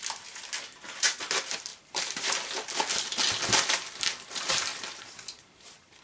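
Paper wrapping being crinkled, rustled and torn open by hand to get at the parts inside, in irregular crackling bursts with a louder crackle near the end.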